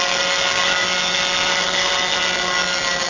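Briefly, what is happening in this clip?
Angle grinder with a thin metal cutting disc running at a steady high whine as it cuts along a circle through an aluminium panel, with a rough cutting hiss over the motor.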